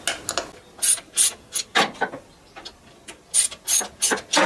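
Hand ratchet wrench clicking in short, irregular bursts as it is swung back and forth, tightening valve cover bolts by hand.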